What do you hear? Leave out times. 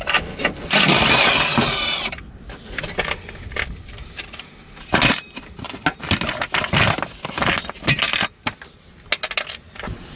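Hand tools clinking and knocking against the car's metal parts as work goes on at the crankshaft pulley and accessory belt, in scattered sharp clicks with a few brief squeaks.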